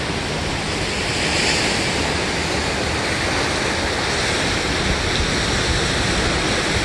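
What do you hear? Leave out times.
Pacific Ocean surf.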